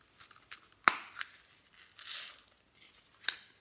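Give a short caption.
Hollow plastic toy containers being handled and opened.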